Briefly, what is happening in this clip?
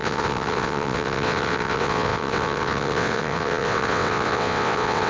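Bulleid Battle of Britain Pacific steam locomotive (rebuilt) moving away along the track, its running and wheel-on-rail noise slowly fading as it draws off.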